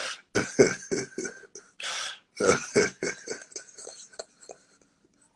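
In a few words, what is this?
cough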